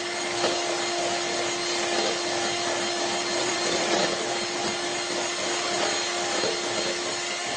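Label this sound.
hand mixer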